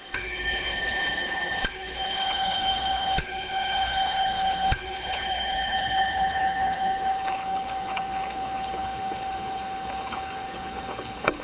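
Zaandam-style Dutch wall clock striking on its bell: four hammer strikes about one and a half seconds apart, each leaving a ringing tone, the last fading out over several seconds. A few light clicks follow near the end.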